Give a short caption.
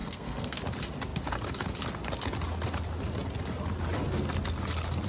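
A flock of racing pigeons feeding at a grain trough: low cooing in long stretches, with pecking clicks and wing flutters throughout.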